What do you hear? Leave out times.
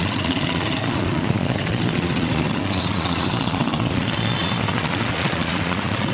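Several motorcycle engines running as the bikes ride off in a group among road traffic, a steady loud engine and traffic noise with a few short high beeps now and then.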